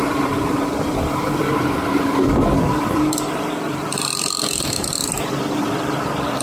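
Boat engine running steadily, a constant drone, with a thump about two and a half seconds in and two short bursts of high hiss in the second half.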